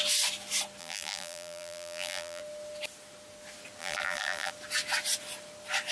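Scattered short clicks and rustles of a plastic power-tool battery case being handled and screwed shut, with its release latch pressed, over a faint steady hum.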